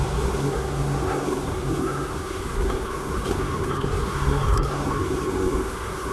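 Yamaha DT125 YPVS two-stroke single-cylinder engine running under way at fairly steady revs, its note rising about three and a half seconds in and easing back near the end, over low wind noise on the microphone.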